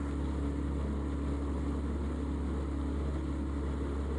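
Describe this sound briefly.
A sailboat's engine running steadily while under way, a constant drone with a steady hum.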